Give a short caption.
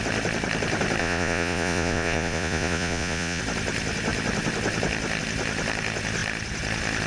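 Helicopter in flight, its rotor and engine running steadily, heard close up from a camera mounted on the outside of the aircraft.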